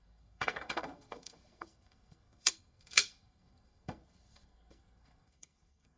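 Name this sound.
hand saw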